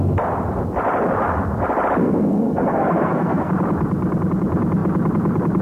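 A loud, continuous rumbling roar of a moving vehicle that shifts in tone every second or so.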